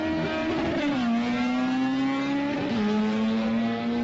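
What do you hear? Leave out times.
Race car engine at full throttle, accelerating hard.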